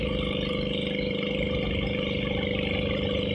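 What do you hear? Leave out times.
Pumpboat engine running steadily at cruising speed, a constant drone with an even, unchanging pitch.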